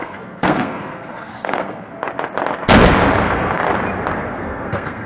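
Fireworks shells bursting overhead: a sharp bang about half a second in and a few smaller pops, then the loudest boom near the middle, which rumbles and echoes away over the next two seconds.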